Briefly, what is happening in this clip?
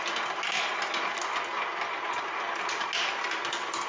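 Marbles rolling through a plastic marble run, clacking against the track, the funnel bowls and each other in irregular sharp clicks, over a steady rolling hum.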